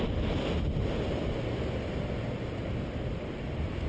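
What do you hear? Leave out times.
Steady low rumble of a bicycle ride heard on a bike-mounted camera: wind and road noise on the microphone, with street traffic alongside.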